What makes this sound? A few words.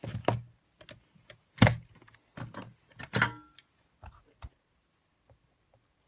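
cassette player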